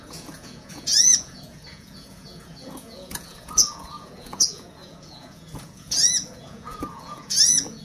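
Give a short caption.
Caged brown-throated sunbird (kolibri sogon) calling to others of its kind.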